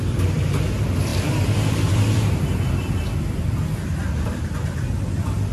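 Ducati SuperSport's 937 cc Testastretta L-twin idling steadily through an Austin Racing aftermarket exhaust.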